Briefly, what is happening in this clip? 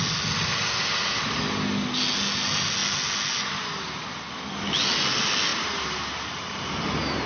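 Makita 9553 angle grinder with a newly fitted armature, running on test.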